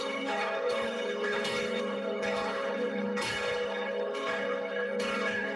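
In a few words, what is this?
church bell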